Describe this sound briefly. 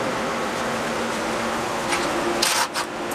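Steady hum of an electric fan running, with a few short sharp clicks and rattles of plastic clips and parts being handled.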